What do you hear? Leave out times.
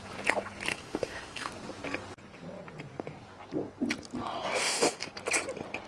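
Close-miked eating sounds of noodles in black soybean paste: chewing with many small clicks and smacks, and slurping.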